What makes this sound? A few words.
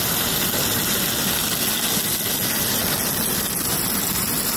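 frying steak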